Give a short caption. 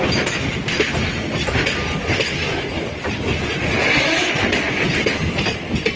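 Indian Railways container freight train's wagons rolling past close by: a steady rumble of steel wheels with clickety-clack over the rail joints and wheel squeal at times.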